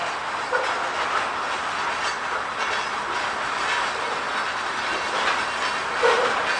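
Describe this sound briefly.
Freight hopper cars rolling slowly along the track, with a steady rumbling of steel wheels on rail and intermittent clicks over the joints.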